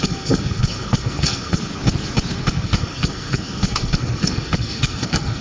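Irregular light clicks and taps, several each second, over faint room noise.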